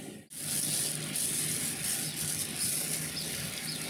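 Outdoor background noise: a steady hiss with a faint low hum, cut off briefly about half a second in.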